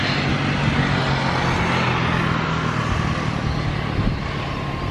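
Bombardier Global 7500 business jet taxiing, its two rear-mounted GE Passport turbofans at taxi power: a steady rumble with a thin, steady whine over it.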